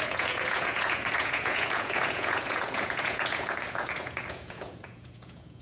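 Audience of students and parents clapping, the applause dying away about five seconds in.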